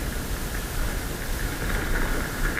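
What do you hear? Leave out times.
Mountain bike rolling along a gravel forest track, heard from a camera mounted on the bike: a steady low tyre rumble and wind on the microphone, with a few small rattling ticks.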